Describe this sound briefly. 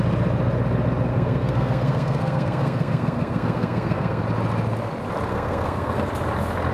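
Scania 143H's V8 diesel engine running as the truck drives round on gravel, its pitch rising and falling with the throttle. There are a few short sharp noises.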